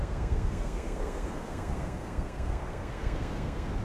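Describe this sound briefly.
Ocean surf washing on the beach under heavy wind buffeting the microphone.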